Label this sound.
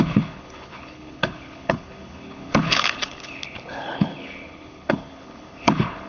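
axe batoning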